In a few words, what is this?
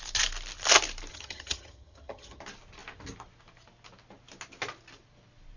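card pack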